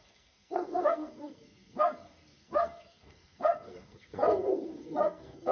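Dogs barking over and over, a bark roughly every second or less, about nine or ten barks in all.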